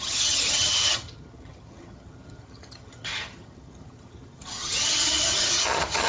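Cordless drill/driver running in short bursts as it drives screws into the grille surround: one run of about a second, then a longer run and a quick final blip near the end, the motor whine rising as each run starts.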